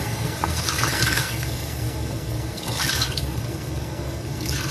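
Water being poured into the cooking pan with the marinated chicken.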